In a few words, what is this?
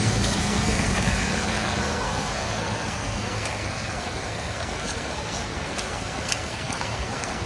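vehicle engine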